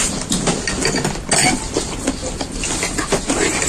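Metal spoon and fork clinking and scraping against a glass bowl as food is stirred. The clinks are quiet and scattered, the loudest about one and a half seconds in.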